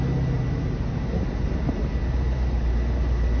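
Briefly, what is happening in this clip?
1967 Camaro's 350 V8 with dual exhaust, heard from inside the moving car.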